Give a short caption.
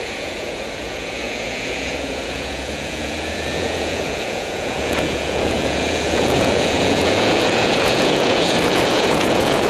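Honda CBF600 inline-four motorcycle running under way.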